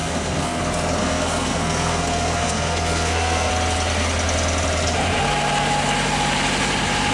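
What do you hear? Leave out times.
Perkins 4-108 four-cylinder marine diesel running steadily with a low, even hum.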